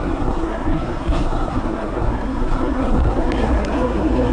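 Mercedes-Benz Citaro G C2 articulated city bus's engine idling steadily while the bus stands at a stop. A couple of light clicks come near the end.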